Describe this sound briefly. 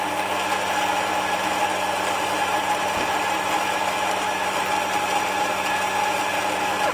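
Anfim Scody II coffee grinder running and grinding an espresso dose into a dosing cup.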